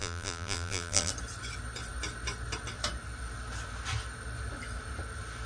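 Wire whisk clicking against the inside of a stainless steel saucepan as thickened gravy is stirred, in quick irregular ticks that thin out after a few seconds, over a faint steady hum.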